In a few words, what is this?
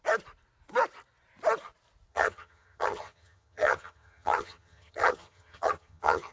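dog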